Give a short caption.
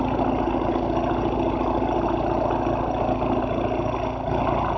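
Sewing machine doing hand-guided hoop embroidery.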